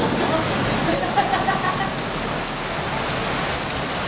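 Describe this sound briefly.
Heavy rain pouring onto a street, parked cars and pavement: a steady, dense hiss of a downpour.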